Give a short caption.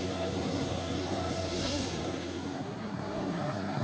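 Heavy diesel engine of a Hitachi hydraulic excavator running steadily as it digs and loads sand and gravel.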